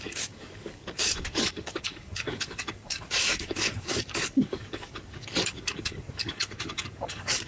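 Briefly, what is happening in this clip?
Eating noises of a person biting and chewing a thin pancake rolled around raw green onion: an uneven string of short wet smacks and clicks of the mouth.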